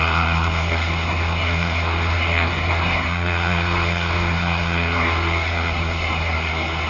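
Small aerobatic airplane's engine droning steadily inside the cockpit, with slight swells in loudness.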